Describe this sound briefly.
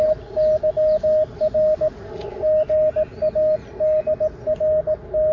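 Morse code (CW) from an amateur radio transceiver: a single steady tone keyed on and off in dots and dashes, running on almost without a break. It carries a call and signal report, "6K5ZMN DE JP1WYR … UR 599 5NN".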